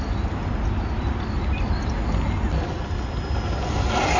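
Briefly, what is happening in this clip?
Traxxas TRX-4 crawler's brushed electric motor and geared drivetrain whining as the 1/10-scale truck creeps down a muddy bank and into shallow creek water.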